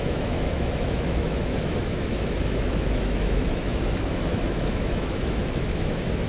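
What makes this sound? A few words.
wind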